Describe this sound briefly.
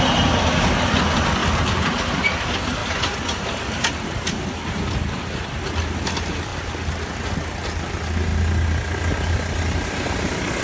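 7¼-inch gauge miniature diesel-outline shunting locomotive running along the track, its drive hum and wheel rumble on the rails.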